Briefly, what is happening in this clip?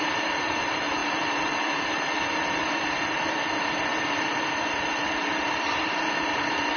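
CNC lathe turning a metal velocity-stack trumpet.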